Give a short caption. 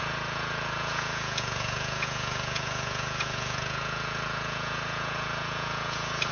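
Walk-behind road line-marking machine's small single-cylinder petrol engine running steadily, powering the paint sprayer while a white road line is laid.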